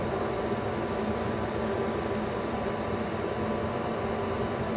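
Steady mechanical hum with several constant pitches over a level hiss, unchanging throughout.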